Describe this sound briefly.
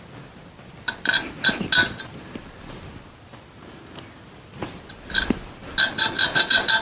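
Small square file cutting a V-notch timing mark for top dead centre into the rim of a Ford flathead V8's crankshaft pulley. A few short strokes come first.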